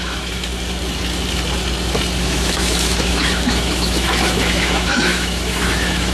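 Food sizzling on an electric space heater: a steady hiss with scattered small pops and clicks over a low electrical hum.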